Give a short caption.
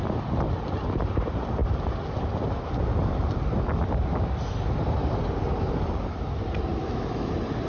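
Street traffic noise.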